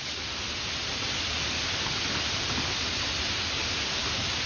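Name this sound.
rain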